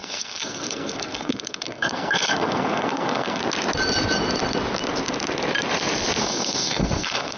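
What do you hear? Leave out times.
Wood campfire crackling and popping with many sharp snaps.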